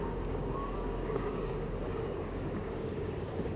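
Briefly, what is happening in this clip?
Steady wind and lapping surf at the water's edge.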